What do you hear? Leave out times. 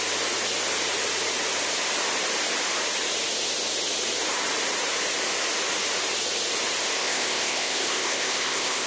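Steady rushing wind noise on an outside-mounted camera of a Zenith STOL CH750 in flight.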